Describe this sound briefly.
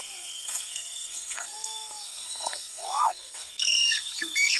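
Birdsong ambience: several songbirds chirping and calling.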